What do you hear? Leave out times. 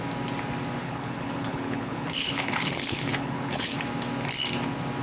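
Hand ratchet tightening the bolts of a mechanical fuel pump on an engine block, heard as short runs of quick pawl clicks separated by pauses.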